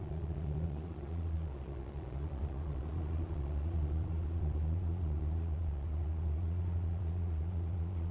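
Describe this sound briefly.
City bus engine heard from inside the cabin as the bus pulls away from a stop and gathers speed: a loud, steady low rumble.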